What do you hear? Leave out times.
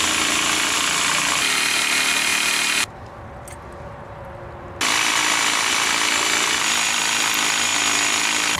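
Power impact wrench hammering on the rust-seized 17 mm nut of a rear lateral link's eccentric cam bolt. It runs in two long goes with a short pause between.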